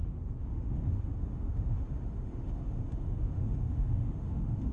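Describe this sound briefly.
Road and engine noise inside a moving car's cabin.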